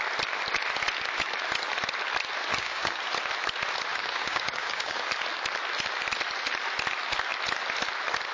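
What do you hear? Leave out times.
Audience applauding.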